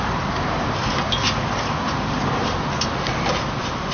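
Scattered light clicks as loosened brake caliper bolts are turned out by hand from a rusty caliper, over a steady background hiss.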